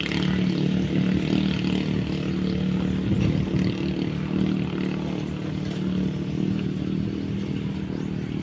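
Racing banca's engine running flat out as the boat speeds away across the water: a steady, even-pitched drone that slowly fades toward the end.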